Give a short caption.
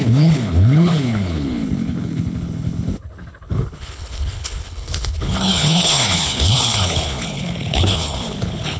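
Two-stroke chainsaw revved up and down over and over.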